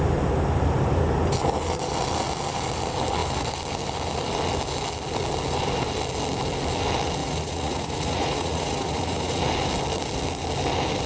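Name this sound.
welding arc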